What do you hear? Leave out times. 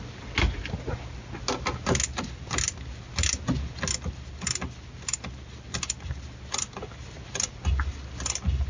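Stainless steel worm-drive hose clamps being tightened by hand with a small driver.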